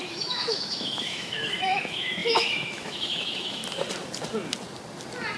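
Children's voices shouting and calling at a distance, high-pitched and wordless, with a few light footfalls on the dirt.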